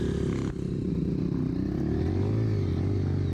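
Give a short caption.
Honda dirt bike engine revving under load on a steep dirt-trail climb. Its pitch rises and falls continually as the throttle is worked.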